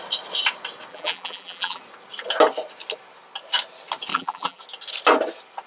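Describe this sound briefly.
Metal clinks and knocks as a socket wrench is fumbled onto engine bolts in a cramped space.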